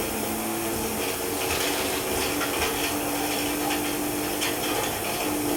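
Volkswagen rally car heard from inside the cabin on a gravel stage. The engine note holds steady pitches that step up and down, over constant road noise with scattered ticks of gravel.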